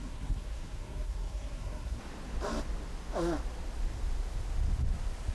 welschen ennest, hagener str, bahnübergang
an bahnübergang, nachmittags, wartend, ein fahrradfahrer schneuzt sich, durchfahrt einer einzelnen lok - aufnahme aus offenem pkw dach
soundmap nrw: social ambiences/ listen to the people - in & outdoor nearfield recordings